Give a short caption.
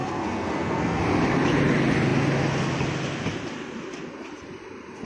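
Passenger train coaches rolling past close by, wheels clacking over the rail joints.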